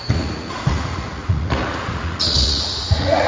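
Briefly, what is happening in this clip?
Badminton doubles rally on a wooden court.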